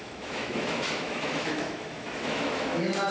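Indistinct low talk around a meeting table, with rustling and sliding handling sounds; a man's voice speaks up near the end.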